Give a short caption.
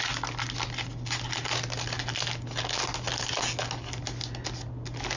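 A foil trading-card pack wrapper crinkling loudly in the hands as it is torn open, in two main bursts with a few sharp crackles.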